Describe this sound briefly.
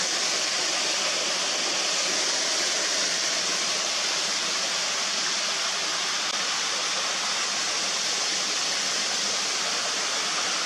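Birds calling, including a run of a dozen or so short, evenly repeated chirps.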